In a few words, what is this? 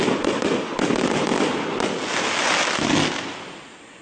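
fireworks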